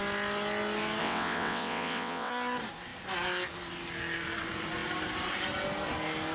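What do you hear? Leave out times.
Historic racing cars passing one after another at speed on a wet circuit. Their engines rise and fall in pitch through gear changes and lifts, over the hiss of tyre spray.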